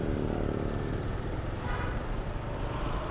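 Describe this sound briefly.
Motorcycle engine running under way through town traffic, with road and wind noise.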